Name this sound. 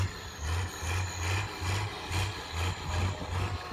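truck engine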